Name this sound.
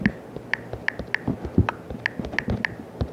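phone typing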